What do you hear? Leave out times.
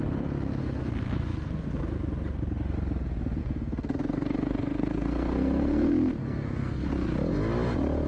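Motocross bike engine heard from on the bike as it rides a dirt track, its pitch rising and falling over and over as the throttle opens and closes, with clatter from the bike over the rough ground.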